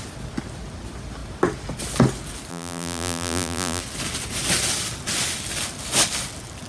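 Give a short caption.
Bubble wrap and packaging rustling and crinkling as a small box is unwrapped.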